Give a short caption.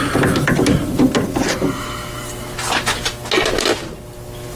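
Small metal lathe running steadily.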